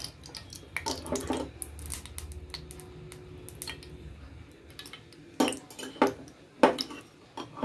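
A metal spoon clinking and scraping against a small stainless-steel pan as ghee is spooned in, with several sharp taps in the last few seconds.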